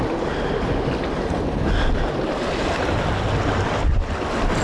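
Sea waves washing and splashing against shoreline rocks, with wind blowing on the microphone. A brief loud low thump about four seconds in.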